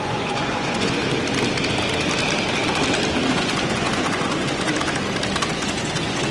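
Model electric train running along the layout track: a steady rolling hum with fine, rapid clicking from the wheels on the rails, over steady background noise.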